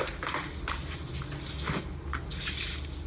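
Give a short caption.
Clothes hangers clicking and knocking together, with clothes rustling, as garments on hangers are handled.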